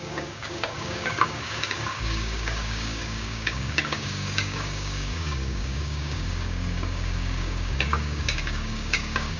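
Baby corn and carrot slices sizzling in oil and oyster sauce in a nonstick wok, stirred with a wooden spatula that scrapes and knocks against the pan in scattered clicks. A low hum runs underneath through the middle.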